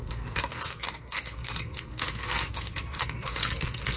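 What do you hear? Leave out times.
Hands handling a hard plastic toy car and its card tag: irregular rustling and crinkling with many small plastic clicks and taps, and a few low thumps.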